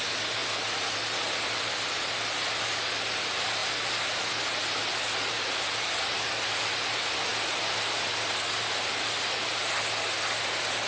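Pressure washer jet spraying water onto the underside of a pickup's hood and into the engine bay: a steady, unbroken hiss over a constant low motor hum.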